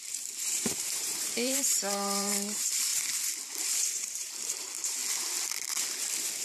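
Plastic bubble wrap crinkling and rustling as it is handled and pulled open by hand, with a sharp click about half a second in.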